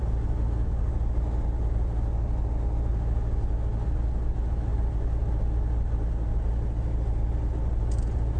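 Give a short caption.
Semi truck's diesel engine and road noise heard from inside the cab while driving at speed: a loud, steady low drone with faint steady engine tones above it.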